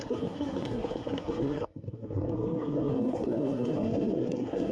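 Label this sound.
aquarium water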